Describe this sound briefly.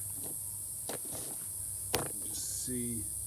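A man's voice at intervals, too indistinct to be transcribed, over a steady high hiss, with a few sharp clicks or knocks.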